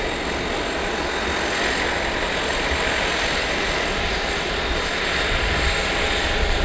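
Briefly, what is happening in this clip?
Aircraft engine running steadily: a continuous rush with a thin, steady high whine over it.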